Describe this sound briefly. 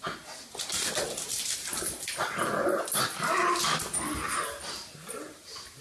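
A Samoyed puppy and a pug playing, with a string of short growls and barks and claws clicking on the tile floor.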